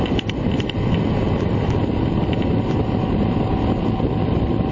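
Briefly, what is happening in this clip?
Honda CB1300 Super Bol d'Or's inline-four engine running steadily at highway cruising speed, mixed with a dense rush of wind and road noise.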